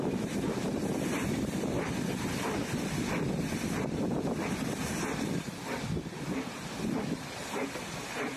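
Steam-hauled passenger train in motion heard from an open coach window: a steady rumble of the coaches running on the rails, with a faint regular beat about three times every two seconds and wind on the microphone.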